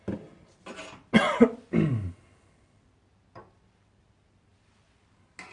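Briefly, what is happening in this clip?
A man coughing and clearing his throat.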